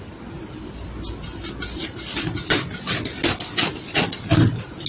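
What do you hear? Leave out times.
Scissors snipping through four layers of folded cloth.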